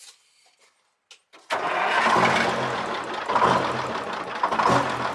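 Turbocharged, blown Detroit Diesel 6-71 two-stroke inline-six in a 1963 GMC Crackerbox cabover comes in suddenly a little under two seconds in, after a few faint clicks, and runs at idle. The sound swells in level about once a second.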